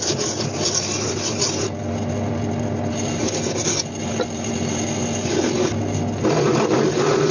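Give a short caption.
Wood lathe motor running with a steady hum while a turning tool scrapes and cuts the spinning wood, the cutting noise swelling and fading.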